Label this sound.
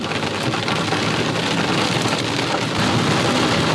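rain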